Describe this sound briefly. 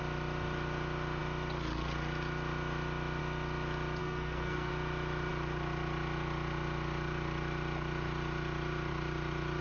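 Engine-driven hydraulic log splitter running at a steady speed while its ram pushes logs through the wedge, with wood cracking and splitting now and then.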